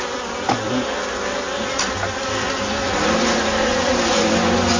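Hornet buzzing in flight: a steady droning hum that grows louder about three seconds in.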